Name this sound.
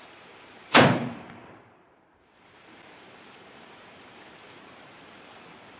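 rifle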